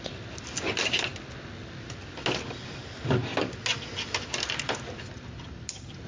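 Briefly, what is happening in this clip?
Hands handling a bill validator's wiring harnesses and plastic parts on a workbench: scattered small clicks and rattles at irregular moments.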